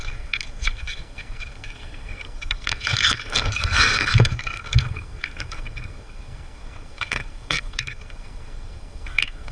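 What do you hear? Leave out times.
Tree climber moving through a silver birch: irregular scraping and rustling against bark and branches, with sharp clicks and jingles of climbing gear.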